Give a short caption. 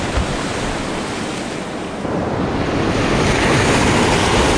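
Heavy storm surf breaking and surging against a harbour.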